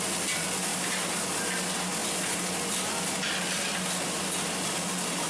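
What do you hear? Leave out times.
Sliced onions sizzling in hot oil in a large metal pot, stirred with a long metal ladle, over a steady low hum.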